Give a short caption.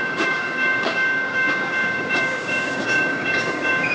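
Metra bilevel commuter coaches rolling past at a grade crossing: a loud rumble with clicking of wheels over rail joints that dies away as the last car.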